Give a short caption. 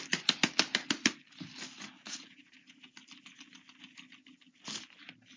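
A small container of sprinkles shaken hard over slime.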